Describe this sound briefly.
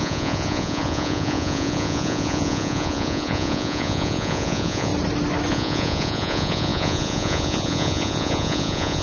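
Aster 180 book-sewing machine running: a steady mechanical din with hiss and a steady low hum.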